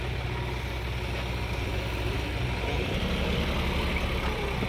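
Diesel tractor engines running at idle, a steady low throb that grows slightly louder in the second half.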